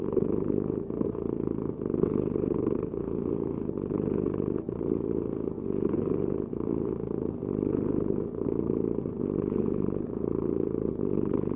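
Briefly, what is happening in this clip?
Domestic cat purring: a continuous low rumble with a faint regular pulse.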